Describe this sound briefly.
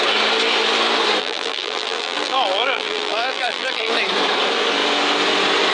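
Audi Quattro Group B's turbocharged five-cylinder engine heard from inside the cabin at full rally pace, revs rising and falling through gear changes.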